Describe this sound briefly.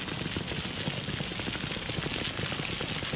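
Water jets of a ground-level fountain splashing onto paving: a steady, crackling hiss like rain, over a crackly low rumble.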